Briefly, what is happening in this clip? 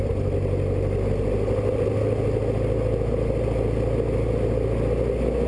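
Robin DR400's four-cylinder piston engine and propeller idling steadily, heard from inside the cockpit.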